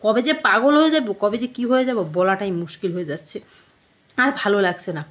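A woman talking in Bengali, with a pause of about a second past the middle. A faint, steady, high-pitched tone runs underneath.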